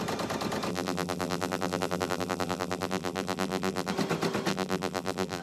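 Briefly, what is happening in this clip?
Brother PE800 single-needle embroidery machine stitching at speed, its needle making a rapid, steady clatter.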